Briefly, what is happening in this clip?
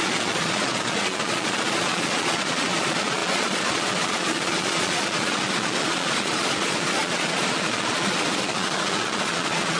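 FlowRider surf simulator: a thin sheet of pumped water rushing steadily over the ride surface, an unbroken hiss-like rush at a constant level.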